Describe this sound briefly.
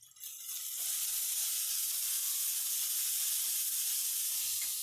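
Onion-tomato masala frying in a kadai, stirred with a steel ladle.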